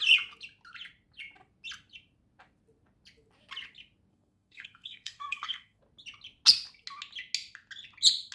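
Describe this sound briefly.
Budgerigar warbling chatter: a rapid, continuous run of short twitters and chirps with a few sharper, louder notes.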